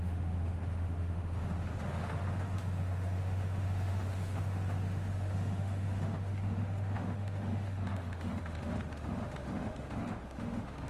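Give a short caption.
Railway rotary snow blower working through hard-packed snow: a loud, steady low drone from the machine under load, under a rushing hiss of snow being cut and thrown, with scattered clicks and knocks.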